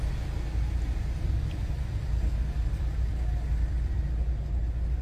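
Car engine and tyre noise heard from inside the cabin as the car drives slowly: a steady low rumble.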